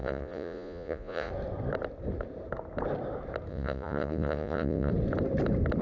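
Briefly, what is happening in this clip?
Hurried footsteps and the rustle of worn gear as a player moves fast.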